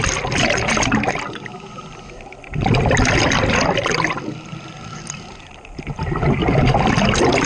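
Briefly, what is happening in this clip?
Scuba diver breathing underwater through a regulator.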